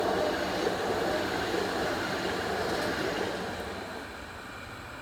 Soundscapes > Urban
The sound of a passing tram recorded on a phone in Tampere
Field-recording, Railway, Tram